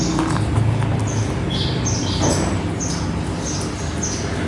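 Table knife scraping strawberry conserve across toast, with a clear scrape about two and a half seconds in. Short high chirps repeat throughout over a steady low hum.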